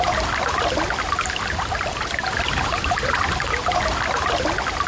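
Shallow small river running steadily, its water babbling and trickling.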